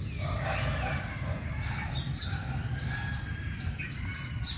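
Small birds chirping in short, high calls over a steady low background rumble, with faint barking from another dog out of sight.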